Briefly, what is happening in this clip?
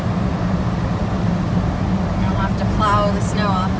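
Inside a moving car's cabin: the steady rumble of the engine and tyres on the road, with voices talking now and then.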